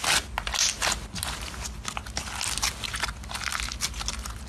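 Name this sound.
slime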